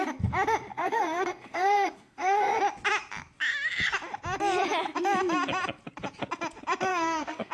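A baby laughing hard at his older brothers, in a long run of pitched laughing bursts that each swoop up and down, with short breaths between them.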